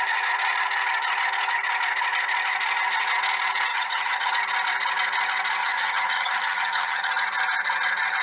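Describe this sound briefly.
Model railroad train running slowly past: a model Penn Central Alco RS-11 diesel locomotive pulling freight cars, giving a steady hum with a light clatter and rattle of wheels on the track.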